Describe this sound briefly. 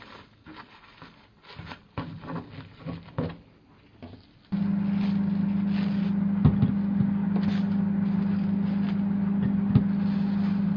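Cling film crinkling and rustling around a sushi roll.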